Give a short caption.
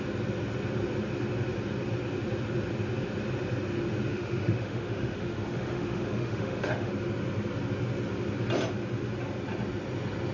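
A steady motor hum drones under oil heating in a nonstick pan.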